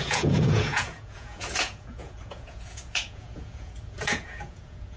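Wooden drawer box being tipped over and set down on a workbench: a heavy thump with some scraping about half a second in, then a few light wooden knocks as it is handled.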